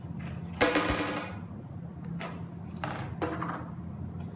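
A coin drops and strikes a glass tumbler with a sharp metallic clink that rings briefly, a little under a second in. A few lighter taps and rustles of the card and glass follow.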